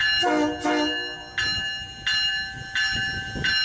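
Commuter train's bell ringing steadily, struck about once every 0.7 s, with two short horn blasts about half a second in, over a low rumble as the bilevel train moves slowly.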